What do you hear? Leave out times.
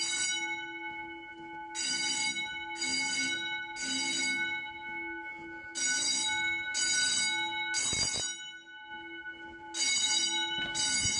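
Edwards 439-10AWC fire alarm bells ringing continuously during a fire alarm test, a steady clangorous ring with several pitches. Frequent short rustling bursts come from the phone being carried, heard over the ring.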